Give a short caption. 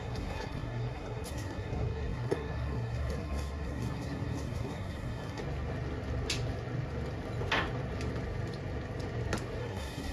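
Curry simmering in a frying pan on a gas stove, bubbling steadily over a constant low hum.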